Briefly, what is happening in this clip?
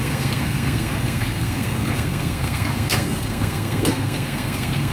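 Steady roar of a commercial kitchen's gas wok burners and fans, with a low hum.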